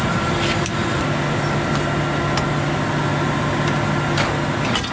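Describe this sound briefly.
John Deere S690 combine's diesel engine running steadily close by.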